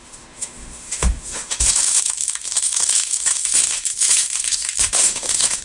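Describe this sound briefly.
A few knocks from handling cards and boxes.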